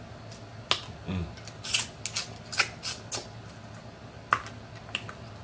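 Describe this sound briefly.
Boiled snow crab leg shells being snapped and picked apart by hand: a scattered run of sharp cracks and clicks of shell, about a dozen.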